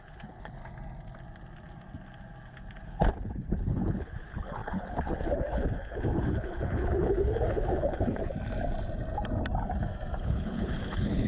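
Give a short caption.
Underwater water noise heard through a diver's camera housing: rushing and gurgling water as a spearfisher moves.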